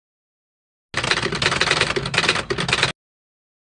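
Typewriter keys clacking in a rapid, uneven run. It starts about a second in and cuts off abruptly two seconds later.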